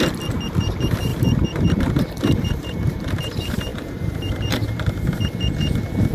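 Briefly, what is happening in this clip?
Riding an electric unicycle: wind rumbling on the microphone, with a thin steady whine from the hub motor.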